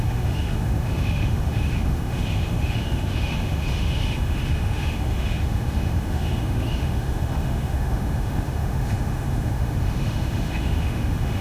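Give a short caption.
Outdoor ambience: a steady low rumble under rapid, repeated high chirping calls from wildlife, which go on with a couple of brief pauses.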